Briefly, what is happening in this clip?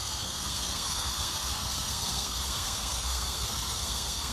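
Steady high-pitched chorus of cicadas, with a low rumble of wind on the microphone.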